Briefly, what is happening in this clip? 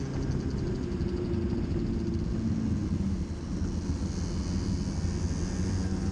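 Racing kart engine heard from the kart itself, revs rising and falling through the corners.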